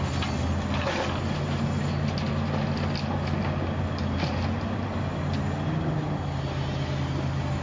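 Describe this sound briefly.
Hitachi Zaxis 350LCN excavator's six-cylinder diesel running under hydraulic load as it digs and swings.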